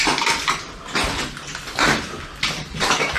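Footsteps crunching over debris on a floor: about five irregular steps roughly a second apart.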